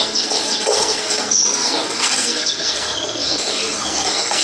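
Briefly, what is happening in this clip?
Small birds chirping, with scattered sharp clicks and knocks and some rustling.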